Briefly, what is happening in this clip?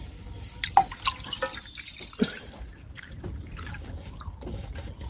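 Water dripping and splashing from the rim of a metal tub into a small pot of water as the tub is tilted, with a few sharp knocks and splashes.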